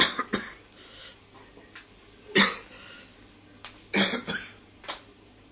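A man coughing repeatedly in short, sharp bursts: a quick pair, a single harder cough, another quick pair, then a softer one.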